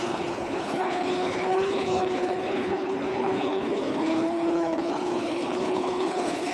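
Dwarf race cars' engines running at racing revs as the pack circles a dirt oval. It is a loud, steady mix of several engines whose pitch wavers up and down as they go through the turns and down the straights.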